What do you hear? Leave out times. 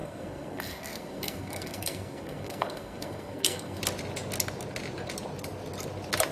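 Metal wire grill clicking and rattling against the plastic housing and louvers of a mini-split indoor unit as it is worked into place by hand: scattered light clicks.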